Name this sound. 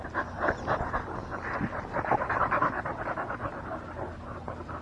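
dog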